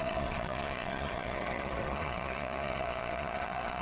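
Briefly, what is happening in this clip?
Go-kart engine running under load on a moving kart, its pitch rising and falling as the driver accelerates out of corners and lifts into them.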